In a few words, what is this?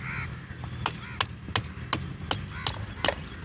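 hammer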